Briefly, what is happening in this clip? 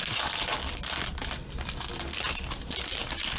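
Foil wrappers of 2014 Panini Select football card packs being torn open and crinkled by hand: irregular crackling rustles in runs with short pauses, and a few soft knocks.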